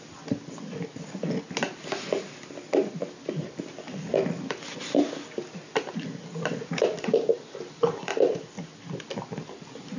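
Bulldog licking peanut butter out of a jar with its muzzle inside it: a quick, irregular run of wet licks and smacks, with a few snuffling breaths through the nose.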